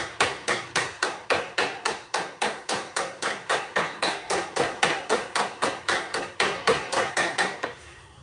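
Hammer beating the sheet-steel rear body panel of an old car under restoration: fast, even metallic blows, about three and a half a second, that stop abruptly about seven and a half seconds in, leaving only a faint steady background noise.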